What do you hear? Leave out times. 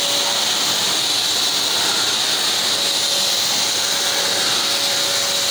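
Canister vacuum cleaner running steadily at full power: loud rushing suction with a high motor whine, as its floor nozzle is pushed over carpet. The whine fades out briefly a few times while the rush of air carries on.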